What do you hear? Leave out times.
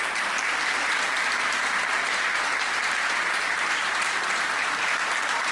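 Audience applauding steadily.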